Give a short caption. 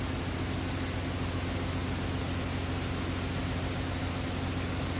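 Ship's engine-room machinery running: a loud, steady drone with a strong low hum and no breaks.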